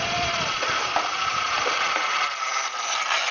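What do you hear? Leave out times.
Radio-controlled 6x6 monster truck with a brushless electric motor, its high whine rising and falling in pitch again and again as it speeds up, slows and passes, over the noise of tyres on asphalt.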